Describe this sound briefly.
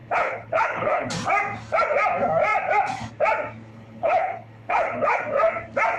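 German shepherd barking rapidly and repeatedly at a cornered cat, in runs of several loud barks broken by short pauses.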